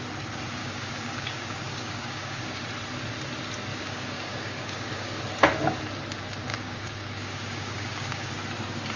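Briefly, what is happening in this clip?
Potato strips frying in vegetable oil in a skillet, a steady sizzle, with the low hum of the range hood fan beneath.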